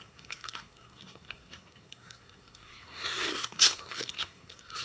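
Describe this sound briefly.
Close-miked eating of pho.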